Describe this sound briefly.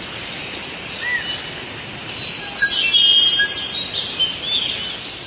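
Forest ambience: several birds chirping and whistling over a steady hiss.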